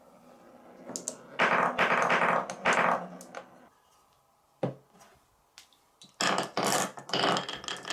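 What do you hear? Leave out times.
Glass marbles rolling and clacking through wooden Cuboro marble-run blocks and along a wavy wooden track. There are two long rattling runs full of quick clicks as the marbles knock against the wood and each other.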